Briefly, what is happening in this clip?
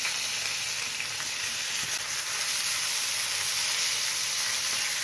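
Raw chicken strips sizzling on high heat in oil and garlic in a non-stick frying pan, a steady frying hiss, while a silicone spatula stirs them.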